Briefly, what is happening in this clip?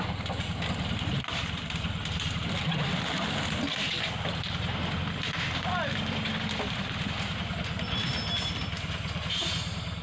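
A truck's engine running steadily at idle.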